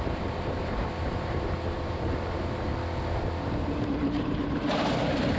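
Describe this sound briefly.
Outboard motor on a jon boat running at speed, with water and wind rushing past the hull.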